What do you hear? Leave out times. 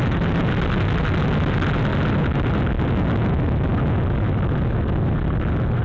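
Motorcycle engine running under way, with road and wind noise, heard from right beside the engine block: loud and harsh-sounding.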